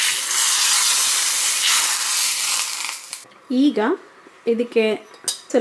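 Hot-oil tempering of cumin, green chillies and curry leaves poured into a pot of boiling water, sizzling loudly for about three seconds and then dying away. A voice speaks in the last two seconds.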